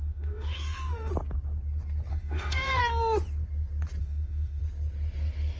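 Grey-and-white domestic cat meowing twice, each meow about a second long with a slight rise and fall in pitch, over a steady low hum.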